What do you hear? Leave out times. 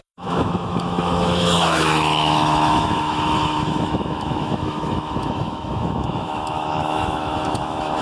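Wind and road rumble on the microphone of a moving bicycle.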